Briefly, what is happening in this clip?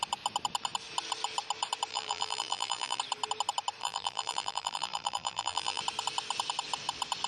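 Stalker lidar speed gun beeping in a rapid, even train while fired at the car and held on error code E04: it gets no speed or distance lock because the laser jammer is blocking it.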